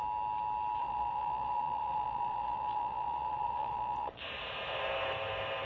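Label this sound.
emergency alert tone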